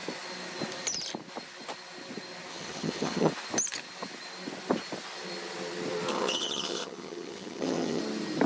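Cordless drill driving screws into a wooden bed post, its motor whining in short runs, the longest about five and a half seconds in and another near the end, among knocks and clicks of wood and tool being handled.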